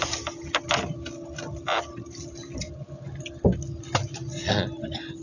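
Boat engine idling faintly as a low steady hum, under scattered light ticks and clicks, with faint voices now and then.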